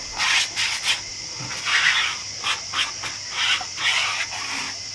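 Paintbrush spreading two-part marine epoxy over bare plywood: a string of short, irregular brushing swishes, with a faint steady hiss underneath.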